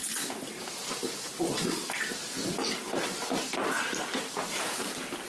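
Eating noises: irregular clicks, smacks and short breathy sounds as an ice-cream bar is bitten and sucked, after a mouthful of ghost-chilli chicken.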